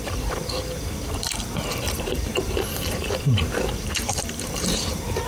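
A person chewing food close to the microphone: irregular wet smacks and clicks of the mouth, with a brief low hum from the eater about two-thirds of the way through.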